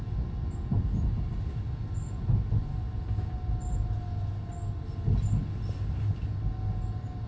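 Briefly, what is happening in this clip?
Sunrise Izumo sleeper train (a 285 series electric train) running, heard from inside the carriage: a steady low rumble with irregular clicks and knocks from the wheels on the track.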